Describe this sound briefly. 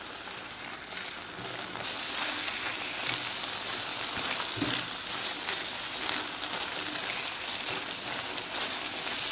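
Oil-free tomato and spice gravy bubbling and sizzling steadily in a pan on low heat as it cooks down and its water dries off, with a few light scrapes of a silicone spatula.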